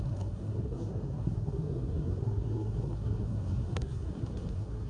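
Pigeons cooing, low and wavering, over a steady low rumble, with a single sharp click about four seconds in.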